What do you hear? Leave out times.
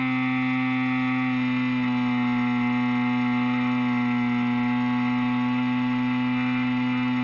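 DLE 30 single-cylinder two-stroke gas engine of an RC Beaver floatplane, heard from on board: running steadily with wind rush on the microphone.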